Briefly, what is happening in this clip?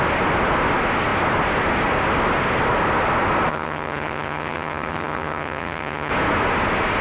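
RiteWing Mini Drak FPV flying wing in flight, heard from its onboard camera: a steady rush of airflow over the microphone mixed with the drone of its electric motor and propeller, with a faint steady whine.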